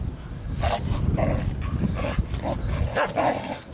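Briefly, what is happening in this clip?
Norwegian elkhounds at play, giving a run of short barks and yips.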